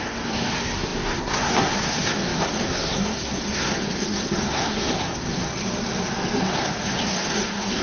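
Handheld shower spraying water: a steady hiss of running water with a few light clicks.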